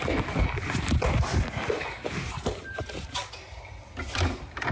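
A string of knocks and rubbing as a handheld phone is carried, then a loud knock about four and a half seconds in as a hand pushes a wooden panel door.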